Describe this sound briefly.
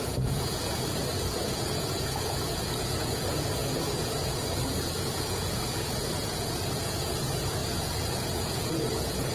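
Tap water running steadily from a faucet into a ceramic sink while wet clothing is rubbed and wrung by hand.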